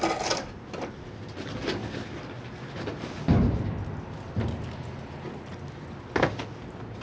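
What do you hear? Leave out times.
Thumps and knocks of a man climbing out of a dumpster.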